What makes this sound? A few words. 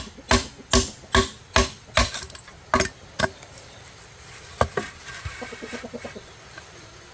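bamboo knocking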